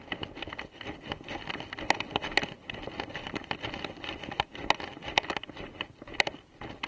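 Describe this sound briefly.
Footsteps crunching and shuffling through a thick layer of dry fallen leaves, with a constant rustle and irregular sharp crackles.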